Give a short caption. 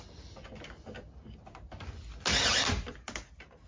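Cordless drill driving a bench wire-stripping machine in a few short runs as copper cable is fed through.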